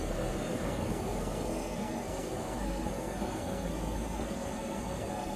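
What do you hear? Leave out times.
Commercial gas wok burners running.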